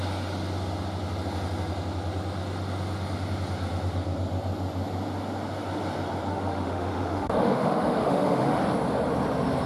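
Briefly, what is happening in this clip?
Diesel engines of heavily loaded FAW JH6 tractor-trailers pulling slowly through a bend, a steady low drone with a throbbing beat.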